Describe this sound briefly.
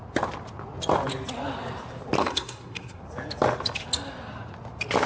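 Tennis rally on a hard court.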